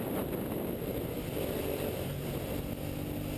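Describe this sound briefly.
Aprilia Caponord's V-twin engine being ridden hard on track.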